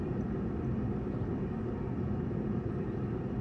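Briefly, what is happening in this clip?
Steady engine and road noise of a car moving slowly in traffic, heard from inside the cabin as a constant low hum.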